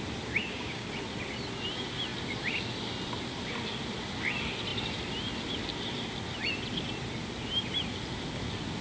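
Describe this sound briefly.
Wild birds calling: scattered short, high chirps, many sliding quickly down in pitch, over a steady low background noise.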